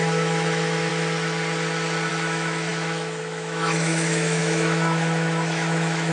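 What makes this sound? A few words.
orbital sander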